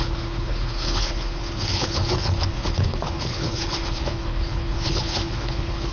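Pet gerbil scratching and gnawing at a piece of orange: soft scratchy rustling with a few sharp clicks, the loudest about two and a half seconds in.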